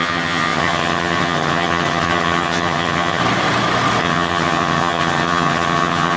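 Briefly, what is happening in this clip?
Breville Sous Chef food processor motor running steadily, blending greens, nuts and olive oil into pesto.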